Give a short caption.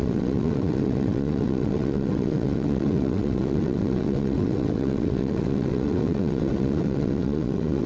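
Boeing 717 cabin noise on approach: its rear-mounted Rolls-Royce BR715 turbofan, just outside the window, running steadily. The result is a constant deep rush with a steady low hum.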